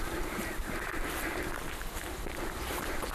“Sunsetsound 2020, Levice” a soundwalk in four movements: September 5th & December 21st 2020. SCROLL DOWN FOR MORE INFOS - “Sunsetsound 2020, Levice” a soundwalk in four movements: third Movement
Cuneo, Piemonte, Italia, December 2020